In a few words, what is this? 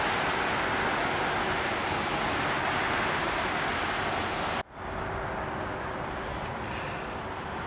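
jet aircraft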